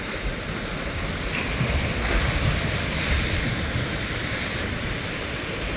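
Ocean surf breaking and washing in, with wind rumbling on the microphone; the wash swells a little louder about one and a half seconds in.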